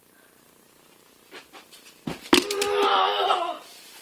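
A dunk on a small toy basketball hoop: two sharp knocks about two seconds in, then a loud, drawn-out, wavering yell lasting over a second.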